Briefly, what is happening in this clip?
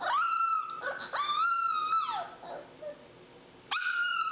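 Labrador Retriever puppy whining and crying: a run of high, drawn-out cries, each rising, holding and dropping away, in several bouts with short pauses between.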